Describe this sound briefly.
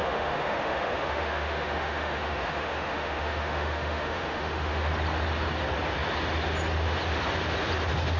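A train passing.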